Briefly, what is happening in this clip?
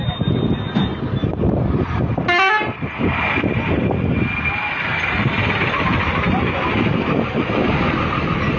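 Indistinct voices of a crowd over the noise of trucks.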